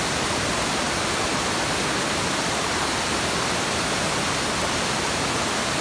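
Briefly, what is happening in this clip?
Steady, even rush of water running over rock slabs on the way up to a forest waterfall.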